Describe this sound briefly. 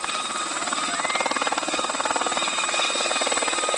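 A light turbine helicopter taking off and flying past, its high steady turbine whine over the rush of the rotors.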